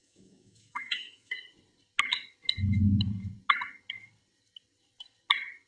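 A slotted plastic spatula scraping and tapping against a bowl as rice is pushed out into a pot of boiling water: a string of sharp clicks and scrapes at uneven intervals, with one low dull rush about three seconds in as a clump of rice drops into the water.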